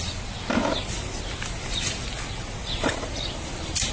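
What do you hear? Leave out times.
Leaves rustling and twigs snapping as green plums are picked by hand from a tree branch, with scattered light clicks.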